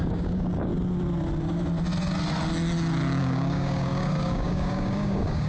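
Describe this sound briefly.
Engines of racing cars on a dirt autocross track, several running hard at once, their engine notes shifting in pitch as the drivers change gear and speed.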